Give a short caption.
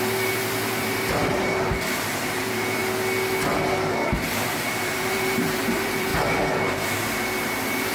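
Carpet extraction machine's vacuum running steadily with a constant whine, its wand drawing air and water as the floor tool is pulled across the carpet in strokes.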